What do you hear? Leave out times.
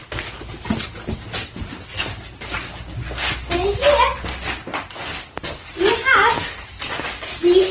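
Footsteps walking along a passage into a small stone chamber.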